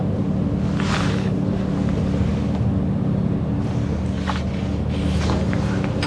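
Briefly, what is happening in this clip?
Steady low machinery hum of a ferry's car deck, heard from inside a small car, with a few sharp clicks and short hissing bursts over it.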